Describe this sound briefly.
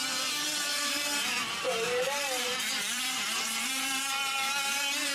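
Several 5th-scale gas RC off-road trucks' small two-stroke engines racing together. The overlapping engine notes climb and fall in pitch as the throttles open and close.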